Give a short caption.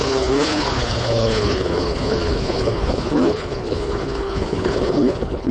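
Beta dirt bike engine heard from on the bike, revs rising and falling over and over as the throttle is opened and shut through tight trail turns. Short knocks and clatter from the bike and trail are mixed in.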